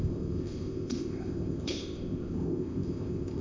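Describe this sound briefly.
Hoof nippers and a hoof knife cutting and paring a pony's dry, hard, overgrown hoof horn.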